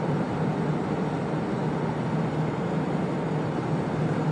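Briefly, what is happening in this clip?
Steady road and tyre noise of a car driving through a highway tunnel, heard from inside the car's cabin.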